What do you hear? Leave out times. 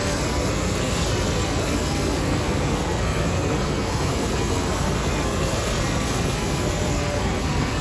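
Tetra Pak carton packaging line running at speed: conveyors and machinery making a steady, even noise with a faint hum.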